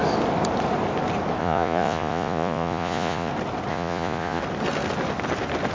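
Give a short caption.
A large pack of runners going by on the road: a steady patter of many footsteps on the pavement mixed with faint voices, easing off slightly in loudness.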